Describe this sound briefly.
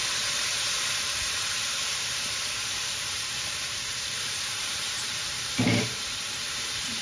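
Boiled chicken fillet pieces sizzling in hot oil and masala in a wok as they are tipped in and stirred with a silicone spatula.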